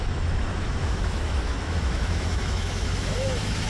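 Large cruiser motorcycle engine running at low revs, a steady deep rumble as the bike is ridden slowly up.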